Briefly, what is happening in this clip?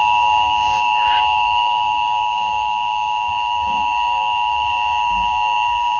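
Emergency Alert System test on AM radio, heard through a Midland weather radio's small speaker.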